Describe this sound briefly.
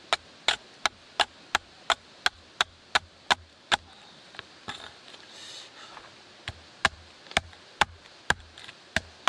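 Hatchet chopping into a fresh log, hewing a flat face on it.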